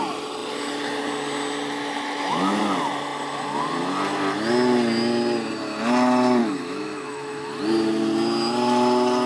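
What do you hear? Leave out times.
Brushless outrunner motors and propellers of a homemade RC hovercraft running.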